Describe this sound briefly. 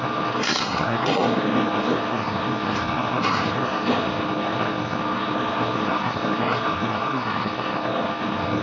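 Hot air rework gun blowing with a steady whirring hiss, heating the gum coating on a circuit board.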